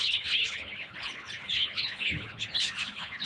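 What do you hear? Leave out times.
A brood of chicks peeping continuously, a dense stream of short high chirps.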